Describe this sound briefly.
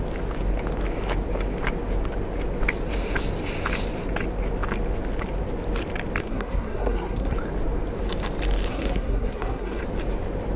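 Close-miked biting and chewing of a toasted sandwich, with crisp crunches and many small, sharp mouth clicks scattered throughout, over a steady low hum.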